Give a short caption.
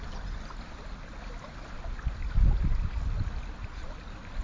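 Steady rush of shallow river water.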